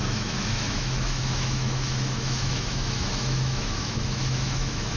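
Twin Mercury outboard engines on a Beneteau Antares 9 running at a steady speed under way, a constant low hum, heard from inside the cabin with a steady rush of water and wind past the hull.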